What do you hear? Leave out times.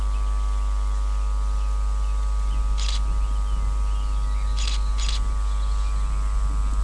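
Steady low hum made of several even tones, with a few short bird chirps.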